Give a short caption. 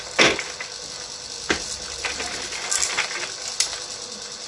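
Plastic parts of a baby walker being handled and fitted by hand: scattered small clicks and knocks.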